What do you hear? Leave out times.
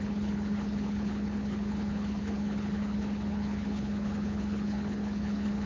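Machinery running steadily: an engine drone with a strong, constant hum, from the hammer mill mixer and the engine driving it.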